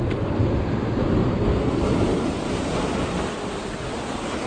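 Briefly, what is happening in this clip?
Surf washing and breaking over rocks in a steady rush, with wind buffeting the microphone.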